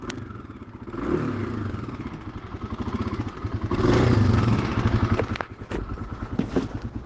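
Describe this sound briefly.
Clattering and rustling as a dumpster is opened and the cardboard boxes and plastic bags inside are handled, with a few sharp knocks, over a steady low rumble.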